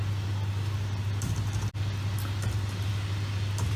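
A few sparse computer keyboard key presses, sharp separate clicks, over a steady low hum.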